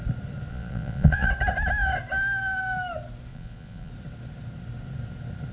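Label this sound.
rooster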